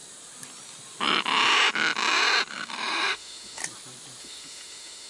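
Great green macaw squawking harshly and loudly, about three raucous calls run together over some two seconds starting about a second in: the distress call of a bird being held and handled.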